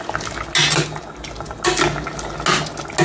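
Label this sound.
ladle and pot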